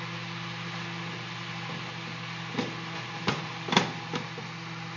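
Food dehydrator running with a steady hum, with a few knocks and clicks about halfway through as one of its stainless steel mesh trays is handled and slid out.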